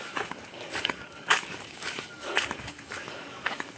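Footsteps on a dry dirt trail strewn with fallen leaves and grass, an irregular step every half second or so.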